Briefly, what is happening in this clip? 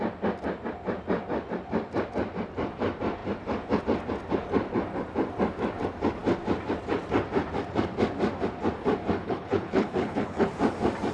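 C57-class two-cylinder steam locomotive working along the line, its exhaust chuffing in a fast, even rhythm.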